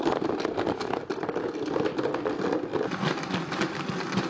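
Countertop blender switched on and running hard, chopping a whole frozen cucumber in water, with the chunks knocking and rattling against the jar throughout. Near the end the knocking thins and the motor note steadies as the cucumber breaks down.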